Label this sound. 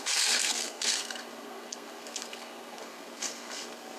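water tap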